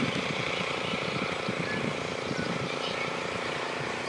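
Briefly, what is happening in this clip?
A steady engine drone with a constant low hum, like a distant aircraft or motor.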